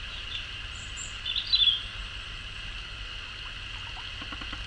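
Outdoor ambience of steady hiss and low rumble, with a couple of short bird chirps about one to two seconds in.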